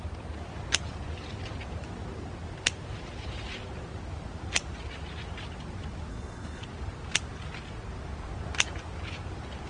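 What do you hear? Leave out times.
Scissors snipping coleus stems and leaves while taking cuttings.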